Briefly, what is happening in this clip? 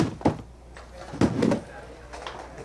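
Indistinct voices talking on and off, with several sharp knocks and bangs scattered through.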